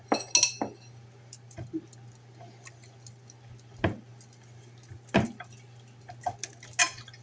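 Scattered light clicks and taps, with a brief glass clink about half a second in, as salt and pepper are handled and sprinkled over raw chicken in a glass baking dish. A steady low hum runs underneath.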